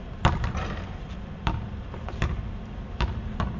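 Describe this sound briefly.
Basketballs bouncing on an outdoor concrete court.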